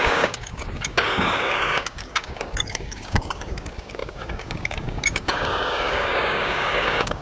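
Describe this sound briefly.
Small metal clicks and taps as a drill bit is fitted and tightened in a milling machine's drill chuck.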